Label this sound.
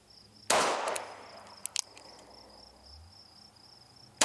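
revolver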